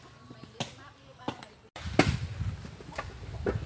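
Sharp chopping knocks, spaced about a second apart. The sound cuts off abruptly about two seconds in, and after the cut come louder strikes over a low rumble.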